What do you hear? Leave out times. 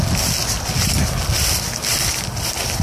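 Phone-microphone outdoor ambience: irregular low wind rumble and handling noise as the phone is carried across grass, over a faint steady high hiss.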